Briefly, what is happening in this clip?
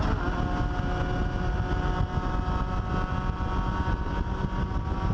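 Race car engine heard from inside the cockpit while lapping a road course, its pitch climbing slowly and dropping back a few times through the lap, over constant road and wind noise.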